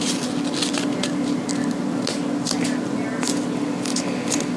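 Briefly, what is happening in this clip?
A square of sticky-note paper being folded and creased by hand: irregular sharp crackles and rustles as folds are made and pressed flat, over a steady low hum.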